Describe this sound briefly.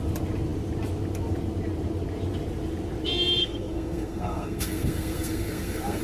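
Engine and road noise heard from inside a large moving vehicle: a steady low rumble with a constant engine hum.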